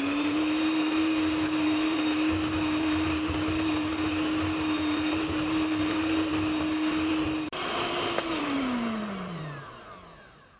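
Electric hand mixer with wire beaters whirring at a steady high speed through sponge-cake batter of eggs, sugar and flour, beating it until thick and pale. It spins up quickly at the start and winds down with a falling pitch near the end as it is switched off.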